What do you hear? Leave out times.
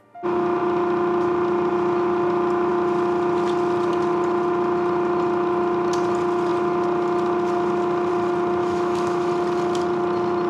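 Homemade plywood dust collector blower running with a steady, high whine while it pulls in sawdust poured into its intake.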